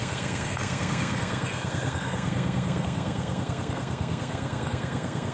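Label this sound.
engine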